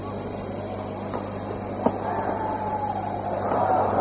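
Badminton racket strikes on a shuttlecock in an arena full of crowd noise over a steady low hum: two sharp hits about a second and a half and two seconds in, the second the louder. The crowd grows louder near the end.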